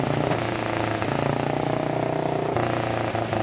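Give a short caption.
Go-kart's Honda GX200 single-cylinder engine running, its pitch rising and falling as the throttle is worked.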